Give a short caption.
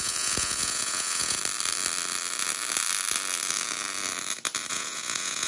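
MIG welding arc laying a bead on a steel motorcycle frame mount.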